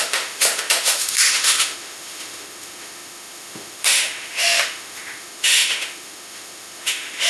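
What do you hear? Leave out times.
Pentax K-01 camera autofocus driving the lens.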